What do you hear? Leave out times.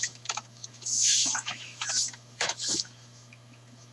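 Computer keyboard typing and mouse clicking in irregular taps.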